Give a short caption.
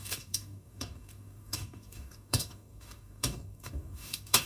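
Metal tongs clicking and scraping against a small pot as a grapefruit is rolled in hot water, over a steady low hum.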